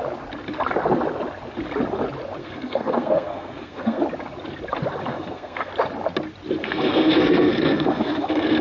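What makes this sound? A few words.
boat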